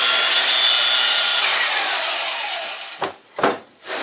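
Makita handheld electric planer running as it cuts a chamfer along the edge of a wooden block. Its motor is then switched off and winds down with a falling whine, followed by a few short knocks.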